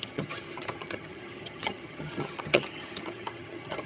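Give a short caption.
Porsche 997 A/B pillar plastic trim panel being pulled free by hand: irregular sharp clicks and knocks of the retaining clips and the panel, with creaking and rubbing plastic.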